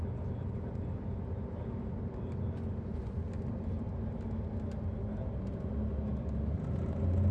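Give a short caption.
Caterpillar C13 diesel engine of a 2007 MCI D4500CL coach running while the bus is under way, heard from inside the passenger cabin.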